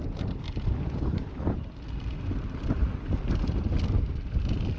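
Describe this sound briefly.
Wind rushing over an action camera's microphone as a mountain bike rolls fast down a dirt trail, with tyre noise and frequent short rattles and clicks from the bike jolting over bumps.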